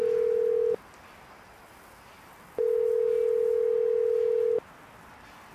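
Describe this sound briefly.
Telephone ringback tone.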